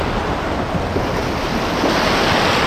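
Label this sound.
waves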